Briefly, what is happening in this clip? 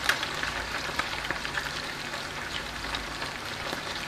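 Whole fish frying in hot oil in a pan, a steady crackling sizzle that slowly grows quieter.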